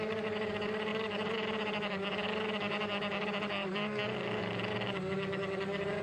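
DJI Phantom quadcopter's motors and propellers whining steadily in flight, heard from on board, with the pitch dipping briefly about four seconds in.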